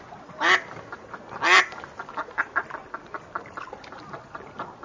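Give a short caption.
Duck quacking.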